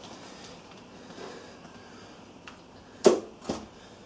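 Two short knocks about half a second apart, near the end, as an aluminium Honda B18 cylinder head is set down onto the engine block's dowels over the head gasket. Before them there is only quiet room tone.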